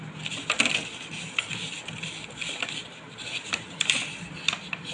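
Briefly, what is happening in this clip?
Flat paintbrush stroking and dabbing paint onto a thin clear plastic biscuit tray, the plastic crackling and clicking under the brush in irregular sharp ticks.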